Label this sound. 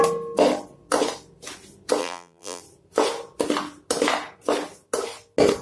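spoon stirring pan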